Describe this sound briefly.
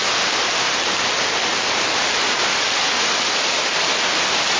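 Steady, unbroken rush of river white water pouring over rocks below a small hydroelectric dam.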